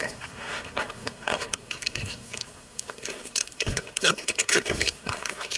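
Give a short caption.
Irregular metallic clicks and clinks of hand tools on a Honda D17A engine's cylinder head: a spark plug socket and wrench being fitted and worked to unscrew the spark plugs.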